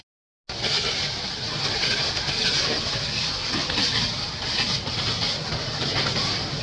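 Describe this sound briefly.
Steady outdoor background noise, a low rumble under a high hiss, with no clear calls.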